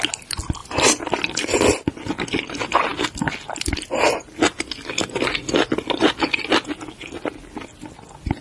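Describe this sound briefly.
Close-miked ASMR eating: instant ramen noodles slurped and chewed, with wet mouth noises and a steady run of irregular bites and clicks.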